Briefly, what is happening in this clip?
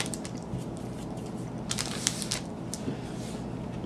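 Plastic food wrapper crinkling as a brownie is set down on it, in two short crackly spells.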